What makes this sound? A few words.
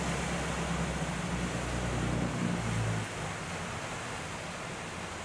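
ship at sea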